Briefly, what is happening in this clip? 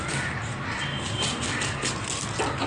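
Chickens clucking and squawking in short harsh calls, over a steady low hum.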